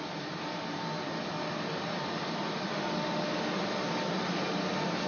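NS 1700-class electric locomotive moving slowly past: a steady hum from its traction equipment and cooling blowers, with a thin whining tone over it, growing louder as it comes closer.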